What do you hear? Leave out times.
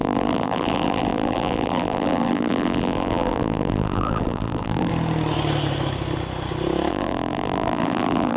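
Yamaha YZ450F's single-cylinder four-stroke engine heard close up from the handlebars, revving up and falling back again and again under throttle.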